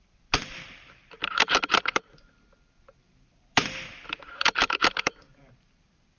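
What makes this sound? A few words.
rifle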